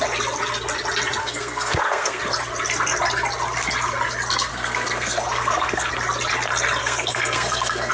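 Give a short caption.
A waterfall-style aquarium filter pouring its outflow into the pool: a steady trickle and splash of falling water over a steady low hum. A few faint knocks are heard here and there.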